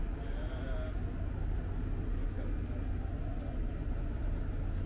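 Steady low rumble of trains standing at a station platform, even throughout.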